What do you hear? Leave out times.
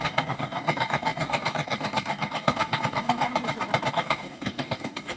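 Homemade belt-and-flywheel generator rig running steadily, a rapid, even mechanical chugging with no pauses.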